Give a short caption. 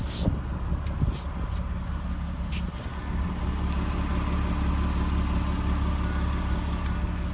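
BMW 525i's 2.5-litre straight-six idling steadily, heard at the tailpipes.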